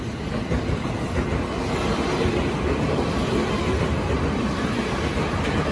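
A JR East E259 series Narita Express electric train pulling out and rolling past close by, its wheels and running gear making a steady rumble on the rails.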